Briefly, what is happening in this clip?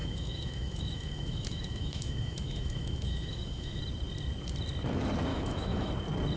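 Campfire crackling with scattered sharp pops over a steady low rumble, and insects chirping in a steady high trill with evenly pulsing chirps.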